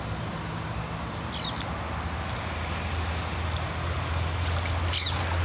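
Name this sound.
motor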